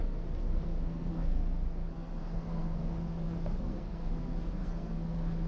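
City street ambience: a steady rumble of traffic with a constant low hum under it.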